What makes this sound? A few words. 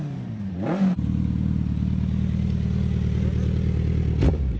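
motorcycle engine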